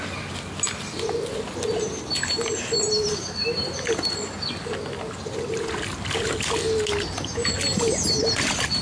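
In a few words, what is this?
pigeon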